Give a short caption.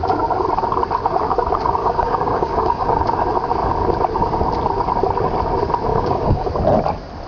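Water churning and bubbling from a swimmer's freestyle strokes, heard muffled through a submerged camera.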